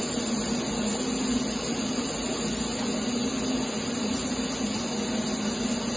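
TIG welding arc burning steadily on a round tube: an even hiss with a low buzz beneath it.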